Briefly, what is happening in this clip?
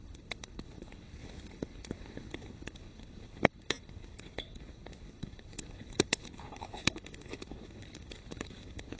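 Wood campfire crackling, with a steady low rush and many sharp, irregular pops and snaps.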